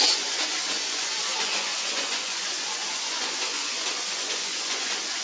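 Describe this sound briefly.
Steady background hiss.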